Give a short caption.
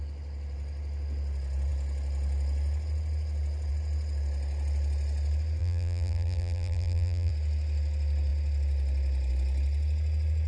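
A vehicle engine idling steadily, heard from inside the vehicle as a strong low hum with vibration.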